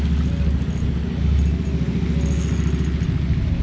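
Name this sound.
wind noise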